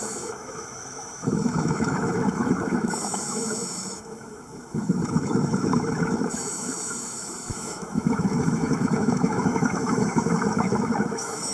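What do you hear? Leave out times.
Scuba diver breathing through a regulator underwater: a short high hiss on each inhale.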